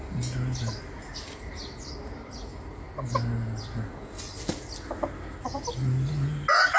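Chickens clucking softly a few times, then a rooster crows once, loudly, near the end.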